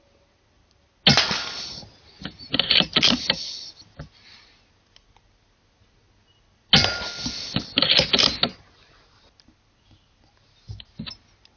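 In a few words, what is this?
air rifle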